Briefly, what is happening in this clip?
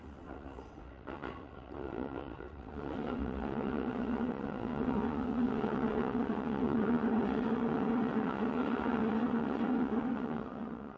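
Electric commuter train running along the track.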